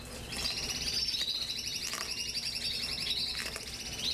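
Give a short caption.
Several canaries singing at once in rapid, overlapping trills. A few faint clicks of a fork mashing a hard-boiled egg in a plastic bowl come through underneath.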